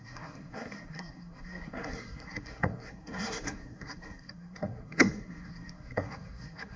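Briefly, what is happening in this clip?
Rubber door glass top run seal being pressed by hand into a truck door's window frame: rubbing of rubber against the frame with scattered light knocks.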